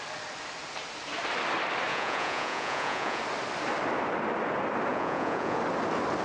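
Heavy rain falling, a steady hiss that grows louder about a second in.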